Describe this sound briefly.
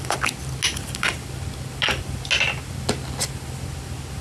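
Scattered sharp clicks and taps of small plastic makeup containers being opened and handled.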